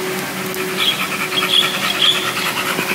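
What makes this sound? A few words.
dog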